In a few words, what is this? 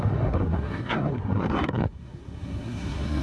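vehicle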